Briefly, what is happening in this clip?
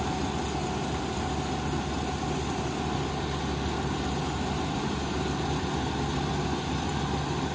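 Kubota Dynamax Revo ER470 combine harvester running steadily while it cuts and threshes rice: a continuous diesel engine and machinery drone with a few steady tones through it.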